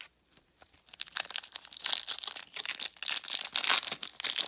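Plastic wrapper of a 1999 Bowman baseball card pack crinkling and tearing as it is opened, a dense crackle starting about a second in.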